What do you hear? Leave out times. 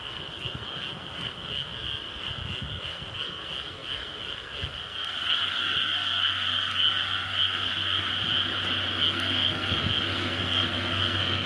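A DE10 diesel-hydraulic locomotive hauling a train approaches, its engine drone building steadily over a pulsing animal chorus.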